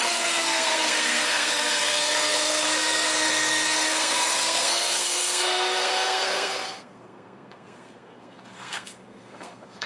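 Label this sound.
table saw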